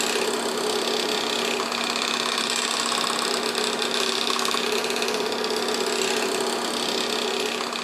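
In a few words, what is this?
stepper motor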